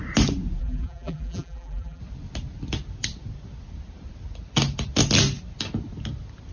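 Small zipper on a toy ball's plastic wrapper being worked open by fingers: scattered clicks and short rasps, a sharp click about half a second in and a louder cluster of rasps about four and a half seconds in.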